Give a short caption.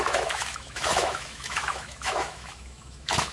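Water splashing and sloshing in irregular bursts, with some trickling between them.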